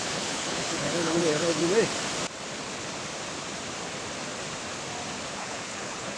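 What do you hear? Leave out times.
Muddy floodwater rushing down a landslide gully in a steady, loud torrent.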